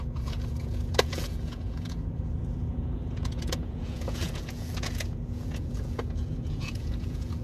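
Steady low hum of a car's idling engine, heard inside the cabin, with scattered crinkles and clicks from a paper bag and a cardboard nugget box being handled; the sharpest click comes about a second in.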